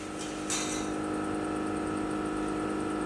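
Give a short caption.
Electric hoist motor on an overhead gantry running steadily at a constant pitch as it lifts a boat hull.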